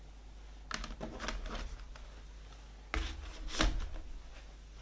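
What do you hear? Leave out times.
Plastic CD jewel cases being picked up, stacked and slid across a wooden tabletop: scattered clicks and clacks with brief sliding scrapes.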